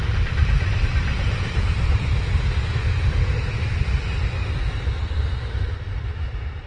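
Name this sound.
train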